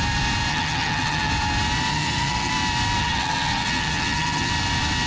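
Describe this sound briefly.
FPV quadcopter's motors and propellers whining steadily at a high pitch, the pitch wavering slightly now and then, over a low rushing rumble.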